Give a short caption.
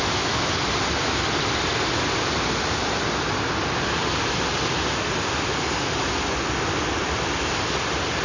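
River water pouring over a dam's overflow spillway and cascading onto rocks below: a steady, unbroken rush of falling water.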